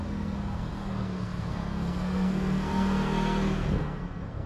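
A motor vehicle's engine passing close by, growing louder and then dropping away about four seconds in.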